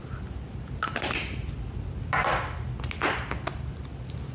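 Lipstick cases handled in the hands: a few sharp plastic clicks about a second in, a short scraping rustle near the middle, then the loudest click and a few fainter ones as the cap and tube are worked.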